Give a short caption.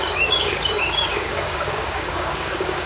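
Shallow stream running over rocks, a steady rush of water.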